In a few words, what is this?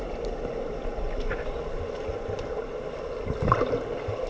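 pool water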